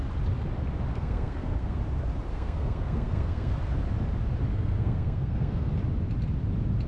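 Strong wind buffeting the microphone, a steady low rumble, over the rushing, breaking sea around the stern of a small sailing yacht running through rough ocean.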